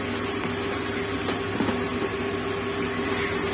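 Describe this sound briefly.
Spatula and spoon knocking and scraping against a griddle as a paratha is cooked with ghee.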